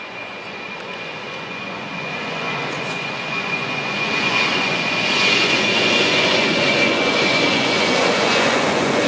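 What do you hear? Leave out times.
An Airbus A318-121's two Pratt & Whitney PW6000 turbofans running at takeoff thrust as the jet rolls down the runway and lifts off.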